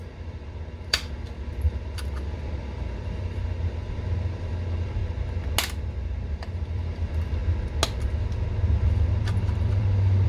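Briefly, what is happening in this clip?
Flintknapping: notching a stone point by pressure flaking.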